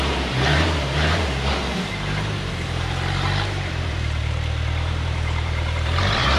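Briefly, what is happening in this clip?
Modified Toyota Hilux rock crawler's engine running low and slow.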